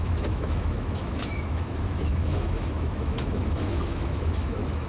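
Running noise inside a moving passenger train coach: a steady low rumble from the wheels on the track, with scattered sharp clicks.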